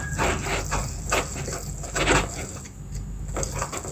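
Hand-cranked plastic chopper mincing raw boneless chicken: irregular clicking and scraping from the blades as the crank is turned, with the louder clicks about a second apart.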